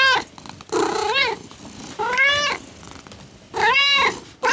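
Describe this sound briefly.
Kittens meowing.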